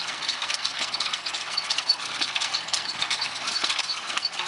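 Economy hit-and-miss gas engine running, a steady patter of clicks and knocks.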